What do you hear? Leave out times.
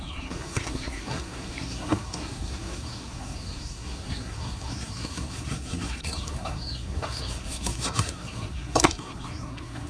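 Chickens clucking in the background.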